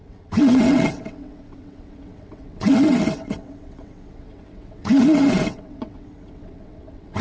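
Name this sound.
sewing machine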